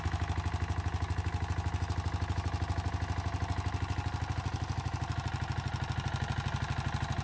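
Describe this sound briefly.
Walk-behind tiller's Ruggerini engine running steadily.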